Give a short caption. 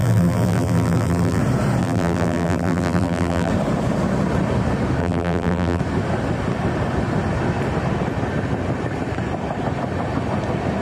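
Indian Railways WDP4D diesel locomotive's 16-cylinder two-stroke EMD engine working hard as the train accelerates past, a steady low drone that grows louder as it nears.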